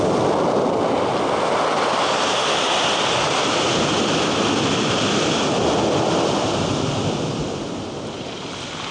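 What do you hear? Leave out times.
Small waves breaking and washing up a shingle beach. The surf swells and eases several times, with quieter lulls between the breakers.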